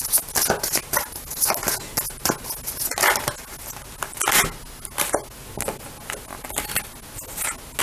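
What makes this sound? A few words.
playing cards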